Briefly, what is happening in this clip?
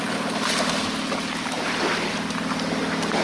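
Small waves lapping and washing onto a beach.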